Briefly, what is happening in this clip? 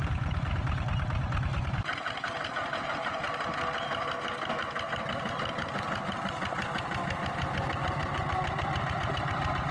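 Two-wheel walking tractor's single-cylinder diesel engine chugging steadily under load as it pulls a plough through dry soil.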